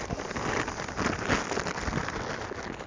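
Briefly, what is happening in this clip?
Thin black plastic bag crinkling and rustling steadily as it is handled and a cardboard box is pulled out of it.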